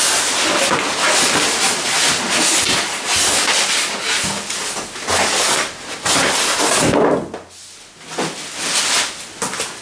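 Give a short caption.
Polystyrene foam packing blocks, cardboard and plastic wrap being handled: irregular knocks, scrapes and rustling.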